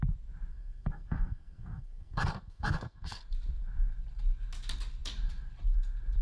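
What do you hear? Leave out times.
Airsoft guns firing.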